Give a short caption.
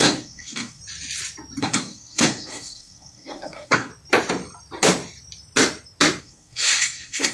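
Plastic side fairing panels of a Kawasaki Ninja 250 FI being handled and pressed into place on the bike.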